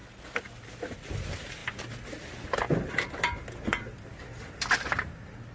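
Irregular knocks, taps and scuffs of cardboard boxes and salvaged objects being handled, about one a second, over a faint low hum.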